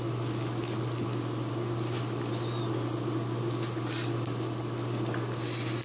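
A small Chorkie puppy licking and chewing at a chunk of orange: faint, scattered wet smacks and clicks. A steady low hum runs underneath.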